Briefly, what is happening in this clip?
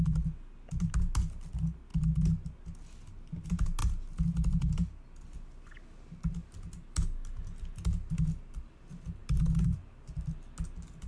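Typing on a computer keyboard in quick runs of keystrokes broken by short pauses.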